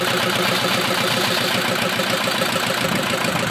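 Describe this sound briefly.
Diesel engine of a Thwaites Tusker digger/dumper running, its exhaust beating in rapid, even pulses.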